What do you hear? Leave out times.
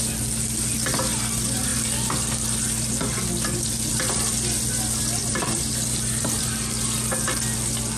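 Chopped bacon sizzling in a nonstick skillet as it fries.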